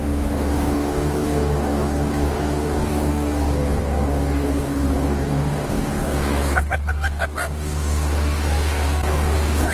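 A paramotor's small two-stroke Vittorazi Atom engine running steadily at flying power, with a brief dip about six seconds in.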